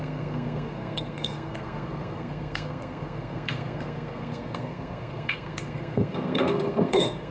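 A spoon clicking against a small ceramic bowl while eating, with light ticks scattered every second or so. Near the end comes a busier cluster of knocks and rustling as the bowl is set down and a tissue is handled.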